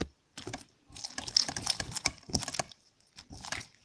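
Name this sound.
slime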